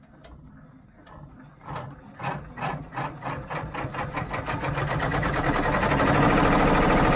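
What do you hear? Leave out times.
Brother PR655 multi-needle embroidery machine starting its final run: a couple of short beeps and a brief motor whir.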